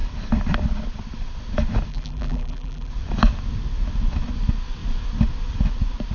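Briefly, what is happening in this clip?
Wind rumbling on the camera's microphone, with handling knocks and footsteps in grass as the camera is carried through the apiary.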